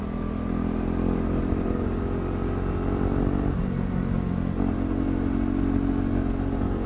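KTM RC390's single-cylinder engine running steadily at cruising speed, heard from on the bike, with a slight change in pitch about three and a half to four and a half seconds in.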